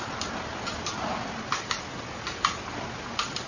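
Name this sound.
rotary knob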